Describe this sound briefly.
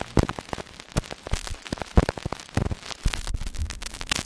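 Vinyl record surface noise.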